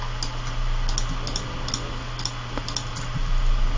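Irregular clicks of a computer mouse and keyboard, a few a second, over a low steady hum.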